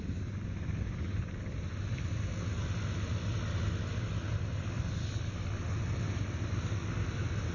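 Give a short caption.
Helicopter running on the ground: steady rotor chop and engine noise, loud and unbroken.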